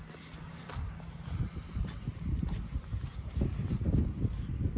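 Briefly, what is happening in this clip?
Footsteps of a person walking outdoors, crossing from concrete onto dirt ground covered in pine needles and twigs, with the scuff and handling of the phone being carried.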